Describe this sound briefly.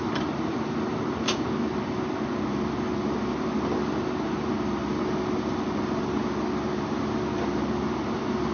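JCB backhoe loader's diesel engine running steadily under hydraulic load as the backhoe arm digs, a constant hum, with a few sharp knocks scattered through it.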